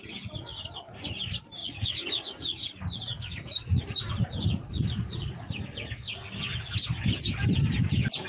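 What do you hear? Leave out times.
A group of young chicks peeping: a constant run of short, high, falling peeps.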